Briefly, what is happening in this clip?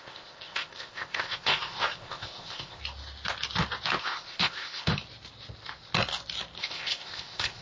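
Plastic parcel wrapping, a black plastic bag covered in clear plastic wrap, being handled and torn open by hand.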